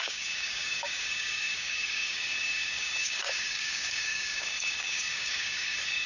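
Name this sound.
hiss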